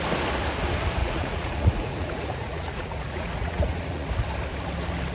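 Small waves lapping and washing up onto a sandy shore, a steady wash of water, with a single brief low thump about one and a half seconds in.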